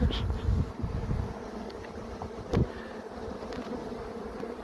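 Honeybees buzzing around an open hive: a steady, even hum, with one short click a little past halfway.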